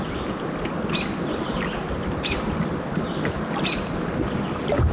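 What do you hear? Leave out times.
Kayak moving along a river: faint water sounds along the hull.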